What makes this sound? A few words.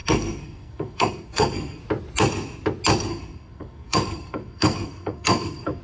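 dent repair tool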